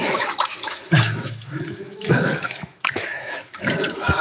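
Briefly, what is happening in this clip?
Water sloshing and splashing as people move about in a pool of cave water, with men's short voice sounds in between.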